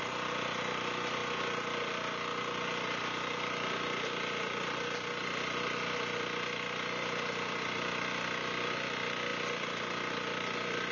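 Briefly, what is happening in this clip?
Small engine of a walk-behind sugarcane cutting machine running steadily at an even pitch.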